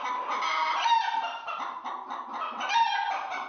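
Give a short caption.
Several hens clucking and cackling, their calls overlapping and running on without a break.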